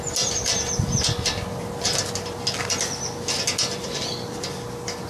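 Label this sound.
bed frame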